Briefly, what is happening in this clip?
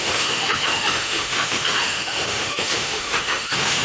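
Two Scalextric Micro 1:64 slot cars running laps of a plastic track: their small electric motors give a steady high whine, with frequent clicks and rattles, and the sound swells and fades as the cars pass.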